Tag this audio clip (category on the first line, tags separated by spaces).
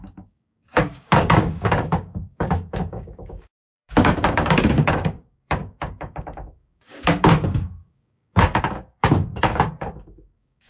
Sound effects > Other
disaster fall attic flooring shatter tragedy tragic pull mayhem throw wedge chaos catastrophe disorder crash clutter wood stock bazaar devastation loads furniture muddle havoc roll mess cargo jumble wreakage shipwreck